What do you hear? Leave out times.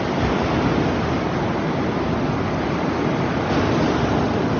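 Sea surf washing steadily onto the beach, an even hiss of breaking waves that swells a little now and then.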